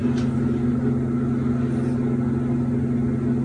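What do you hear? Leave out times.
A steady low electrical hum.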